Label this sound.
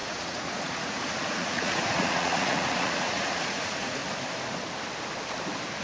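sea waves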